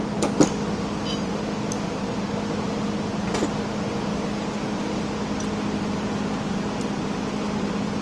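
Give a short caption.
Small metal parts of a three-point lever arm clicking and clinking as the arm is taken apart by hand, nuts, washers and bushings coming off.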